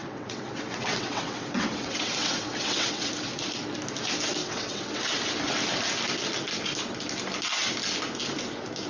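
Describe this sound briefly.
Unpacking noise: white foam packing blocks and a plastic-wrapped firewall being pulled from a cardboard box, with irregular knocks, scrapes and crinkling.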